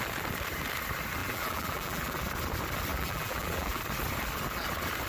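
Steady crackling road noise from a Can-Am Maverick X3 Turbo R side-by-side driving on a gravel road, heard from inside its open cab: tyres on loose gravel with wind rushing past.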